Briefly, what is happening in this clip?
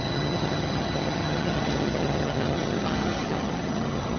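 A Class 333 electric multiple unit pulls out of the platform and draws away, making a steady running noise.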